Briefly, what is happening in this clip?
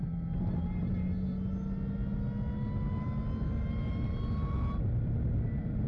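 Ariel Atom race car's engine heard from on board at racing speed, its pitch climbing and dropping again and again as it pulls through the gears and lifts for corners, over a heavy rush of wind and road noise.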